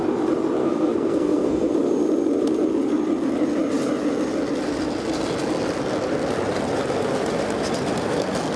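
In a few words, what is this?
model train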